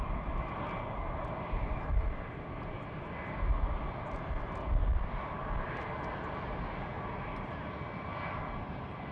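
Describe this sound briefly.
Air Force One, a Boeing VC-137C, with its four turbofan engines whining steadily over a low rumble as the jet taxis.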